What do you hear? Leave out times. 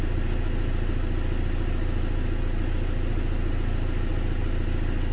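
2013 Ford Transit's diesel engine idling steadily, heard from inside the cab.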